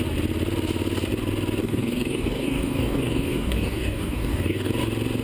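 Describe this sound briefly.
Yamaha Super Ténéré parallel-twin motorcycle engine running under load on a dirt trail, its pitch rising and falling a little with the throttle, with clatter from the rough ground.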